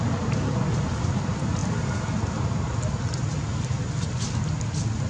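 Steady low rumbling background noise with faint scattered clicks; it cuts out abruptly just before the end.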